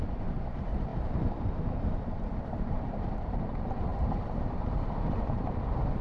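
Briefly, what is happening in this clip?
Kawasaki Versys 650 motorcycle running at a steady cruise, its parallel-twin engine under a steady rush of wind noise on the microphone.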